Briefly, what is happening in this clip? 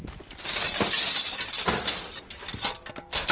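Plastic bags and plastic-wrapped packaging crinkling and rustling as hands rummage through a metal bin, with many sharp clicks and clatters of items knocking together.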